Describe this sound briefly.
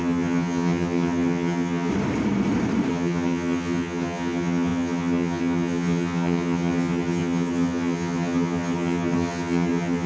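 Steady running hum inside an Ursus CS12E electric city bus, heard in the passenger cabin, with a faint constant whine over it.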